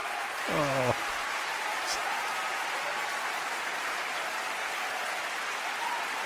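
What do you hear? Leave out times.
Concert audience applauding steadily, with a few brief voices rising over the clapping.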